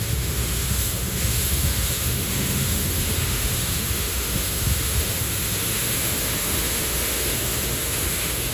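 Washworld Revv touchless car wash spraying a car from its overhead boom arm: a steady hiss of water spray.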